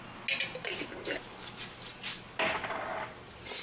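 Kitchen handling noises around a foil pan on an oven rack: a few sharp clicks and knocks, a louder clatter with brief ringing about two and a half seconds in, and a short rustle near the end.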